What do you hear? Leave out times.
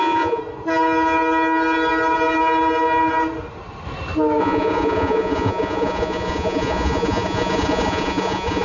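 Indian Railways freight locomotive's air horn sounding four blasts: a long one, a short one, another long one, and a shorter last one that fades. The steady rumble of the passing train follows.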